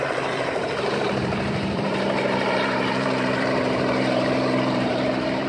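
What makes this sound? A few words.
helicopter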